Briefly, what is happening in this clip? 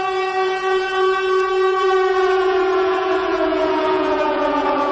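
Air-raid siren wailing: one long, loud tone that holds steady.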